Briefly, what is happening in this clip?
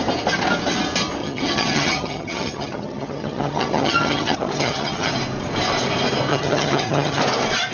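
Heavy metal scraping with high squeals from an excavator attachment grinding over broken concrete and steel.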